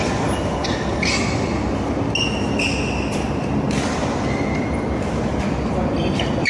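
Sneakers squeaking on a badminton court floor in short, high chirps, over the steady hum of a large hall. A single sharp knock rings out near the end.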